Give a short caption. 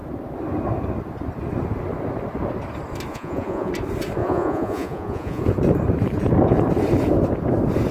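Handling noise from an aluminium stepladder being moved and climbed while a trailer cover is worked into place.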